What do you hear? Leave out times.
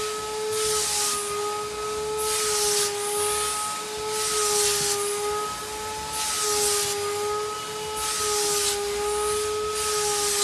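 Canister wet-vacuum cleaning machine running with a steady motor whine.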